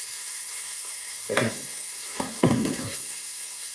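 Salmon fillet sizzling skin-side down in a frying pan, a steady hiss. Two short, loud knocks of kitchenware come about a second and a half and two and a half seconds in.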